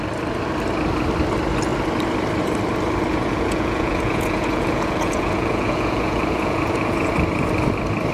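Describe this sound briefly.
A fire engine's diesel engine idling steadily in the station bay.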